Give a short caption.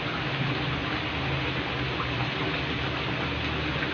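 Chicken pieces boiling in spiced turmeric water in a wok, giving a steady bubbling, sizzling hiss.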